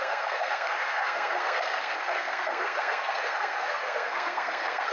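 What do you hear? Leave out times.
Shallow brook flowing steadily, an even rushing and babbling of water.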